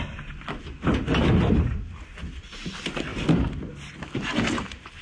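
Heavy timber beams scraping and knocking against one another and the truck bed as they are slid into the back of a small truck, with a loud knock at the start and another about three and a half seconds in.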